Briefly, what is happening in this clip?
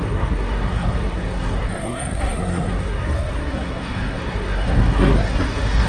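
Street traffic in a town centre.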